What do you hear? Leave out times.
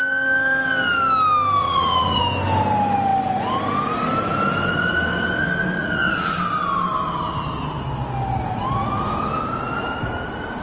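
Fire engine pulling out with its diesel engine running and a few sharp clicks.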